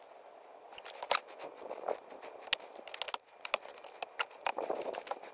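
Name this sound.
laptop screen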